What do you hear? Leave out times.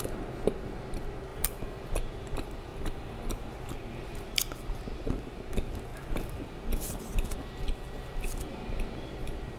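Close-miked chewing and biting of a soft small bun, with wet mouth clicks and smacks.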